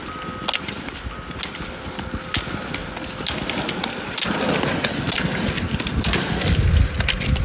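Roller-ski pole tips striking the asphalt in sharp clicks, about one a second, as skiers skate uphill. In the second half a low rumble of roller-ski wheels on the pavement builds as a skier passes close.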